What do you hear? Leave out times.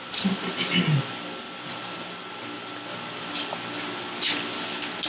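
Pages of a Bible being turned: a few soft paper rustles.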